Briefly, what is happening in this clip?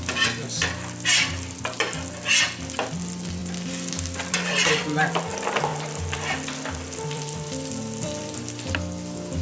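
Eggs and pork sausage patties sizzling on an electric griddle, with a metal spatula scraping and tapping on the griddle surface now and then.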